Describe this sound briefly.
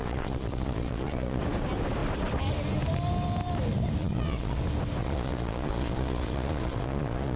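Motorcycle running at speed with heavy wind noise buffeting the microphone.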